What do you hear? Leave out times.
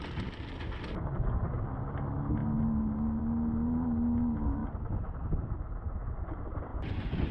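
Mountain bike descending a dirt trail at speed: wind rushing over the camera microphone, tyres rumbling over the ground and the bike clattering.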